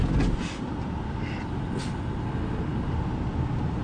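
Wind rushing through an open car window and road noise from the moving car, a steady low rush with a louder gust about half a second in.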